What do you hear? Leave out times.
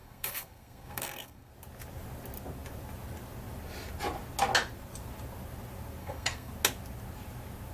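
Nylon zip tie being pulled tight around a cable bundle on a metal frame tube: a few short ratcheting zips and clicks, over a steady low hum.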